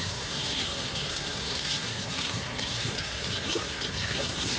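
Water running steadily from a sink faucet, splashing as a newborn's head is rinsed under the stream.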